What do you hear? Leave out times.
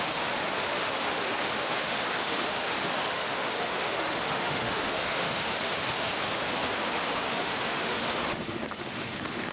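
Torrential rain in a thunderstorm, a loud, dense, steady hiss of rain pouring down.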